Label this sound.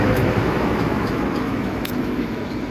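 hot air gun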